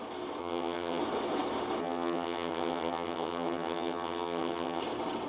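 Drill press running at speed with an endmill cutting into a wooden block: a steady, dense machine noise that swells slightly in the first second.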